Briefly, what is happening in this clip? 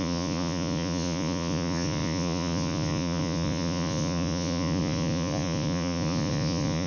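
Aquarium pump running with a steady hum and the wash of moving water.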